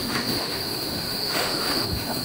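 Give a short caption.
Goat kids bleating faintly.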